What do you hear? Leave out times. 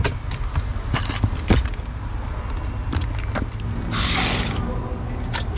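Tools being handled under a pickup's dashboard: scattered metal clicks and clinks over a low steady hum.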